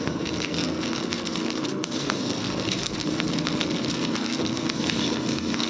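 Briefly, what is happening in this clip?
Stick welding arc from a YesWelder Flux 135PRO at 90 amps burning a 1/8-inch E6011 rod on steel square tube: a continuous, dense crackle. The arc starts off rough, which is put down to the generator powering the welder having to build up voltage before it can deliver full current.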